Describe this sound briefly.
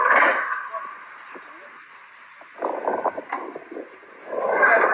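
Indistinct voices, thin and muffled, coming and going in stretches with short lulls between them.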